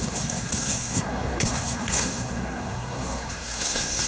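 A football thudding down onto grass and plants about one and a half seconds in, among a few lighter knocks and rustles, over a faint low hum.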